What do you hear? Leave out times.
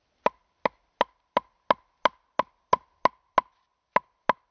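Wooden club driving wooden stakes into the ground.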